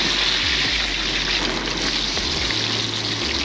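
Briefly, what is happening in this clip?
Marinated fish pieces deep-frying in hot oil in a large wok: a steady sizzle and bubbling.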